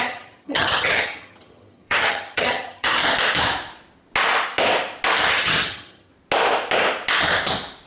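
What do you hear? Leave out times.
Tap shoes striking a board in repeated double pickups.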